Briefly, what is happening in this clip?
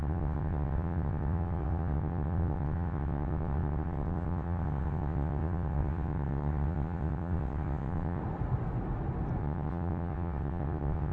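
Steady road and engine noise inside a Ford Mustang's cabin as it cruises at highway speed.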